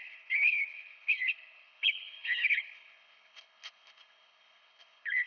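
Songbird singing a run of short chirped notes, about two a second, for about three seconds, then pausing and starting again near the end.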